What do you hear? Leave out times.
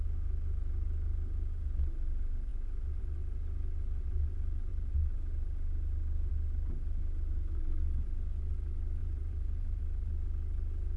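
Steady low rumble of a Toyota Hilux Vigo driving over sand dunes, picked up by a camera mounted outside on the vehicle.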